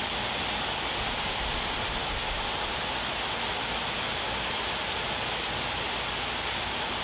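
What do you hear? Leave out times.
Steady rain falling on a wet paved driveway and lawn, an even hiss with no change in strength.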